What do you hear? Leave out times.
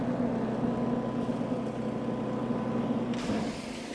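Harbor Freight chipper shredder's small single-cylinder gas engine running at a steady pitch while it shreds pieces of 2x12 lumber.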